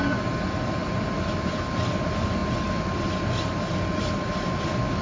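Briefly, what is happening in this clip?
QiDi X-One 2 3D printer standing powered with a steady thin high whine.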